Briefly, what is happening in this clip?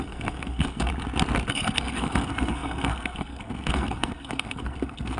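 Mountain bike riding down a rough, rocky trail: tyres crunching and clattering over loose stones and the bike rattling, in a dense run of knocks.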